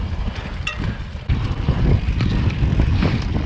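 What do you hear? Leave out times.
Wind buffeting the microphone over the rumble of mountain bike tyres rolling down a dirt trail, with a few sharp clicks and knocks from the bike over bumps.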